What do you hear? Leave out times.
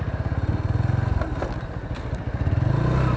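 Motorcycle engine running while riding along a road, with road and wind noise.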